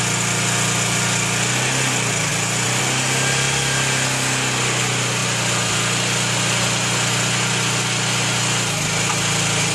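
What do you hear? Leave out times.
Engine-driven hydraulic power pack running steadily under load, driving a Ditch Witch PB30 pipe burster as it pulls new pipe through the old concrete sewer line.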